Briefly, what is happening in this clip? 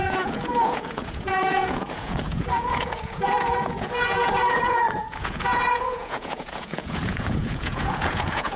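Mountain bike descending a rough snowy trail.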